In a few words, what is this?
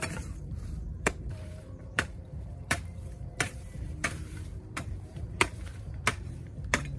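hoe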